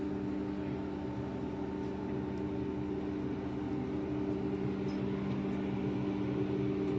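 Heavy machinery running with a steady, constant-pitch drone and low rumble, growing slightly louder near the end.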